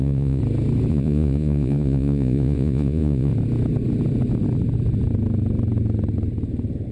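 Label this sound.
ATV engine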